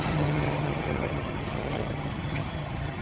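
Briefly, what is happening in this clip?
Level-crossing warning bell ringing.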